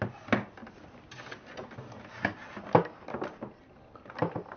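Irregular clicks and light knocks of a juicer's plastic parts, wiring and stainless steel housing being handled as its circuit board is worked loose, the sharpest about half a second in and about three seconds in.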